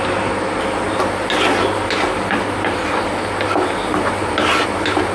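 Slotted wooden spatula stirring and scraping thick ground masala paste around a nonstick kadai, with irregular knocks of the spatula against the pan, more of them from about one and a half seconds in, over the steady hiss of the paste frying.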